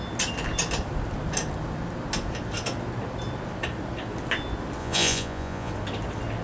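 Socket ratchet and open-end wrench tightening the bolts of a generator's metal handle bracket: irregular metallic clicks and clinks, with one sharper clank about four and a half seconds in.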